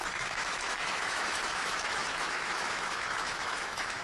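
Audience applause, fairly quiet and even, thinning out near the end.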